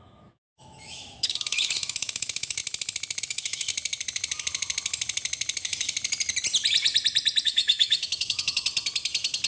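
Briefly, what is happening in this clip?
Lovebird giving a long ngekek.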